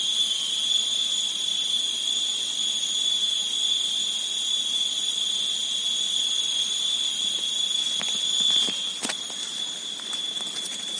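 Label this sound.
insects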